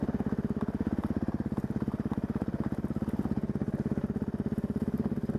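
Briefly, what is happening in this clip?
Husqvarna dirt bike engine running steadily at a low, fairly even speed on a grassy, muddy trail.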